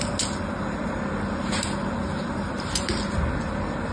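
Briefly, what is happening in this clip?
A metal blade shaving long curls off a bar of soap: a steady soft scraping broken by scattered sharp clicks.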